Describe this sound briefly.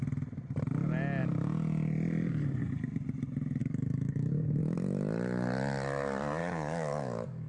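Trail motorcycle engine revving hard in repeated bursts, its pitch rising and falling as a rider works up a steep dirt hill climb.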